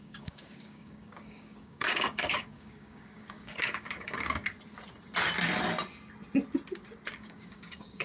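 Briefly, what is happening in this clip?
Metal cutlery clinking and clattering as a Moluccan cockatoo pulls it from a dishwasher's silverware basket and flings it onto a tile floor.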